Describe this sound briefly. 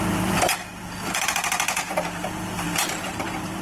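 Hydraulic breaker hammering into asphalt with a rapid stream of chisel strikes, stopping and restarting several times, over the steady drone of the carrier machine's engine. The hammering breaks up the pavement around a drain grate.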